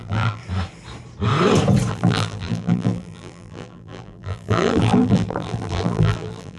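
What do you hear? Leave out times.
Dog growling with a bite pillow clamped in its mouth, in rough runs of rapid pulses that break off in short pauses between bouts.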